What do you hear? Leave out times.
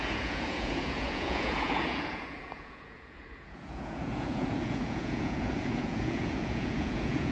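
Passenger multiple-unit trains running through a station at speed, heard as several separate passes that swell and fade, with wheels on rail.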